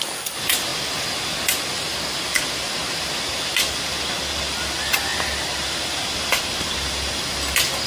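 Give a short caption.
Hand hoe chopping into loose garden soil, breaking up the ground for a bed.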